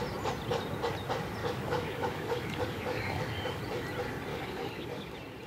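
Distant miniature park-railway steam locomotive chuffing in an even beat of about three exhaust beats a second as it hauls its train, fading out near the end.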